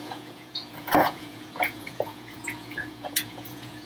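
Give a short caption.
Chef's knife coming down on a plastic cutting board as mushrooms are cut, giving several sharp, irregular knocks.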